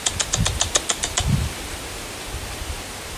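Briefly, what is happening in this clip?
Wild animal calls.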